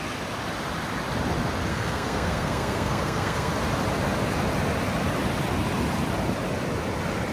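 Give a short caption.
Ocean surf washing up the beach in a steady hiss of breaking water.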